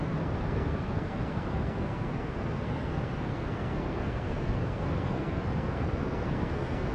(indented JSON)
{
  "title": "waves of Nida, strong surf",
  "date": "2011-11-10 14:30:00",
  "description": "waves of Nida sea and water sounds",
  "latitude": "55.30",
  "longitude": "20.97",
  "altitude": "1",
  "timezone": "Europe/Vilnius"
}